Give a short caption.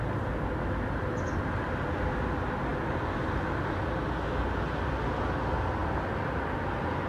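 Steady hum of distant city traffic, low and even.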